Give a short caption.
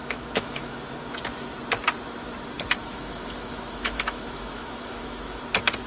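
Computer keyboard keys pressed one at a time, scattered clicks often in quick pairs, as menus are worked by keyboard because no mouse is installed. A steady low hum runs underneath.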